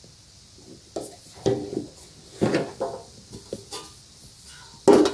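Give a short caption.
Irregular light knocks, taps and rubs of handling around an idle benchtop band saw, with no motor running.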